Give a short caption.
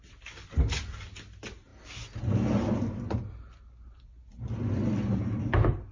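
Office cabinet door and drawers being opened and shut.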